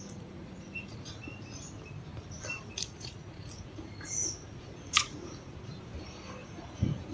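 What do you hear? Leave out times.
A person eating by hand.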